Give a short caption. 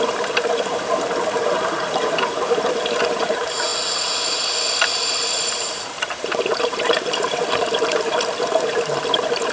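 Scuba diver breathing through a regulator.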